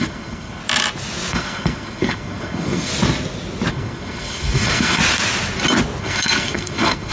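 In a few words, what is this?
slime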